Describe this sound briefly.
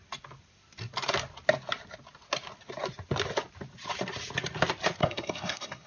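Handling noise on a wooden table: a few sharp clicks and knocks as a plug-in charger and its cord are set down beside a flashlight.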